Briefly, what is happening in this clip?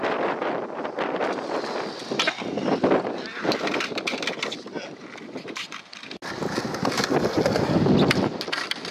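Kick scooter and skateboard wheels rolling on concrete ramps, with repeated sharp clacks of decks and wheels hitting the concrete, over voices in the background.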